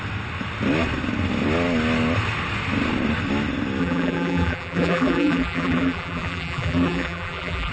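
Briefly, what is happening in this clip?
Dirt bike engine revving hard, heard close up from the rider's helmet.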